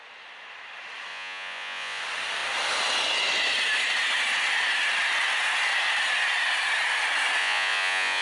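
Passenger train of Corail coaches pushed by an SNCF BB 7200R electric locomotive, passing at speed. The noise swells over the first few seconds as it approaches, then holds as a loud, steady rush of wheels on rail while the coaches go by. The locomotive passes near the end.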